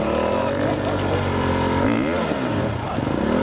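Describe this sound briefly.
Several hard enduro dirt bike engines revving in repeated rising and falling bursts as riders fight their bikes up a steep muddy climb, with spectators shouting and talking over them.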